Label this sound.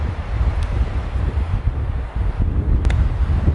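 wind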